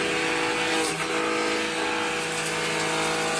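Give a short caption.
Stationary electric woodworking machine running steadily with a constant motor hum while a board is fed across its table.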